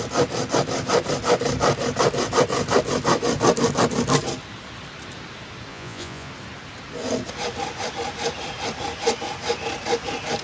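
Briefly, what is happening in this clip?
Wooden frame bow saw cutting through a thin birch pole in quick back-and-forth strokes, in three spells with pauses between.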